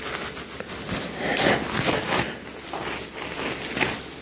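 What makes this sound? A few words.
dog fur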